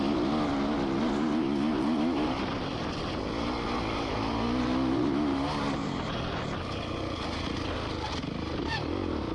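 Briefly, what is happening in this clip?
2024 Kawasaki KX450X's 450 cc four-stroke single-cylinder engine at race pace, revving up and down through the gears again and again, with a few brief drops off the throttle.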